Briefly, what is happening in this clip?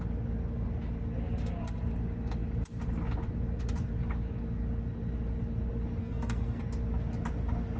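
Steady low machinery hum with a few constant tones, overlaid with scattered clicks and taps of hand tools on the ice machine's stainless-steel housing.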